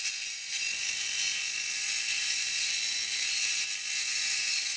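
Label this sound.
band saw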